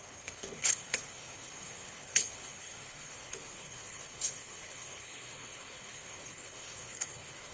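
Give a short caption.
A soft, steady hiss of the milky fish curry simmering in a metal pan.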